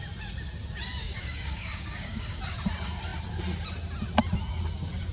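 Outdoor ambience: a steady high-pitched hum with many short, scattered calls, and one sharp click about four and a half seconds in.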